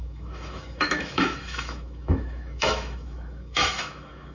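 Metal bench scraper clacking and scraping against a stone countertop while scooping wet, floured bread dough into a loaf shape: about five sharp clacks, roughly a second apart.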